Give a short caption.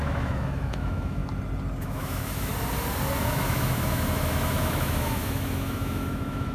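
LS XR3135 compact tractor's diesel engine running steadily.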